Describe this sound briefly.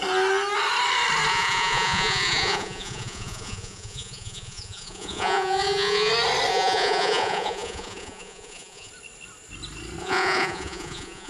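Forest elephants greeting each other.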